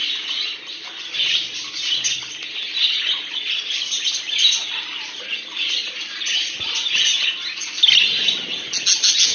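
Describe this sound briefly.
Pet budgerigars chattering in their cage: a continuous stream of high chirps, squawks and warbling, with a few louder, dense buzzy stretches.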